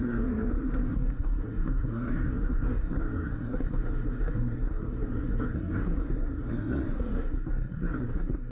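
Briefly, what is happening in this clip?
Dirt bike engine being ridden hard on a trail.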